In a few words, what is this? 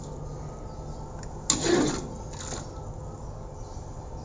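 ladle and wok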